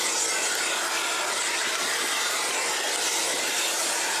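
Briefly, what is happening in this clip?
Workshop vacuum cleaner running steadily with a floor-head attachment drawn over sawdust on wooden boards.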